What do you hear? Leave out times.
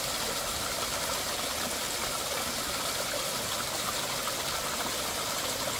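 Mountain stream water trickling steadily down a narrow cascade over mossy rocks into a shallow pool.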